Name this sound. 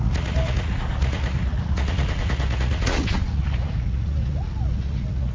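machine gun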